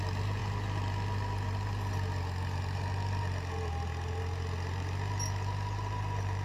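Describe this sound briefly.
Sonalika 20 hp 4x4 compact tractor engine running steadily under load while driving a rotavator through the soil.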